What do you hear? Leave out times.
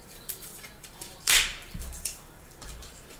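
Trading cards dealt onto stacks on a table: faint card clicks.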